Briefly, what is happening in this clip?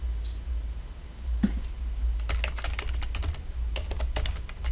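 Typing on a computer keyboard.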